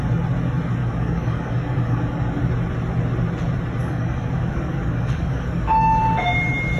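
Fujitec elevator car riding up with a steady low hum. About five and a half seconds in comes a two-note arrival chime, the second note lower than the first, as the car reaches its floor.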